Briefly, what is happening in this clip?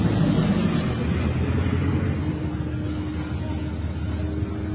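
Street traffic noise dominated by a school bus driving past close by.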